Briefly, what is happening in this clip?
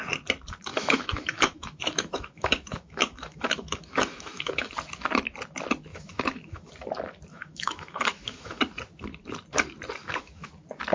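Close-miked eating sounds: a person chewing cream-filled crepe cake, with a steady run of quick mouth clicks and lip smacks and sucking cream off a finger.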